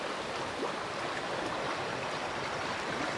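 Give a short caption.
Shallow stream water flowing steadily, an even rushing sound.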